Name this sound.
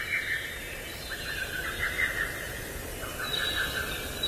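birds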